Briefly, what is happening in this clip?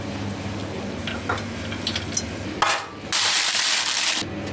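A metal spoon clinks, knocks and scrapes against a saucepan and baking tin while a sticky oat mixture is stirred and spooned out. Scattered clicks and one ringing clink are joined by two short hissing rustles, over a steady low hum.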